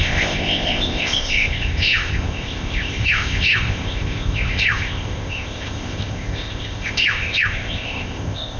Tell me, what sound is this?
Stereo recording in a farm on iPhone SE with Zoom iQ5 and HandyRec. App.
ambience, farm, field-recording, nature